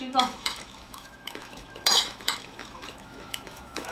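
A spoon and a fork clinking and scraping against plates while eating, scattered short clicks with the loudest about two seconds in.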